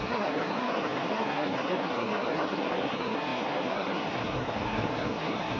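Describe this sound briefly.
Fast mountain river rushing, a steady loud wash of water noise with no let-up.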